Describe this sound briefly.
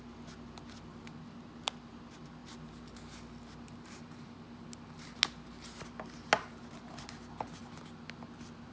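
Fingers rubbing and clicking a replacement leather ear cushion against the plastic ear cup of Bose QuietComfort 35 headphones while pressing its edge under the rim. There are a few sharp clicks.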